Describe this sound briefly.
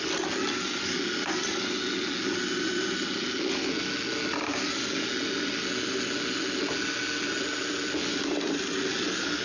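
Small electric motors of remote-controlled toy combat robots whining steadily as they drive and spin, with sharp knocks as the robots hit each other and the arena walls.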